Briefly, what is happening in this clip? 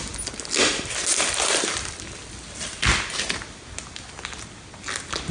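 Large batch of red glitter slime studded with small beads being squeezed, pressed and folded by hand: runs of sticky crackling and popping clicks, with brief pauses between handfuls.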